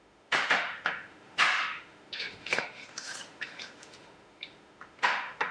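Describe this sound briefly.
A steel spoon scraping and tapping small plastic bowls as peanuts and cashews are tipped into a plastic bowl of soaked poha: a series of short clatters and rattles in clusters.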